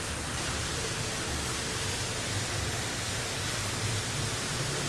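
Steady rushing hiss of water with a low rumble, picked up by a camera held underwater in shallow surf.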